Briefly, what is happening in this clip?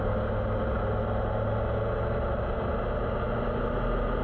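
Motorcycle engine running under way.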